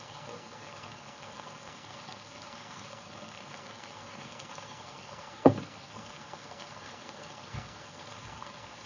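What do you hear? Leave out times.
Thick curry sauce bubbling and sizzling steadily in a metal frying pan on a gas hob as it cooks down.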